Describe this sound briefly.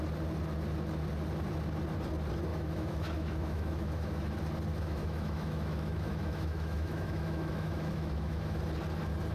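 Engine of narrow-gauge forest railway locomotive No. 142 running steadily under way, a loud, even low hum heard from inside the cab.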